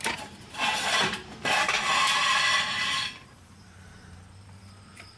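Hydraulic floor jack being worked under a car: a few sharp metal clicks, then a loud rasping metal scrape lasting about two seconds that stops suddenly.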